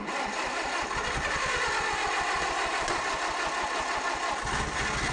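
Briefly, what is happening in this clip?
A click.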